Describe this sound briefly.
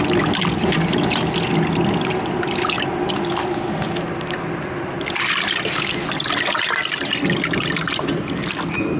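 Pieces of beef on the bone being washed by hand in a bowl of water: repeated splashing, sloshing and trickling, with many sharp splashes.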